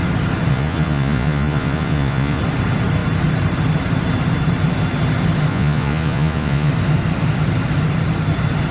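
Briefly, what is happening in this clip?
A heavy engine idling steadily: a low, constant drone with a few faint steady tones above it.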